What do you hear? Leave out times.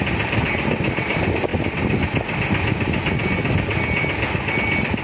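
Toyota 1.5-tonne forklift's engine running steadily as it manoeuvres at a lorry's side.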